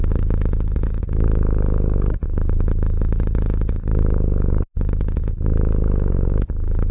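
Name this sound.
cat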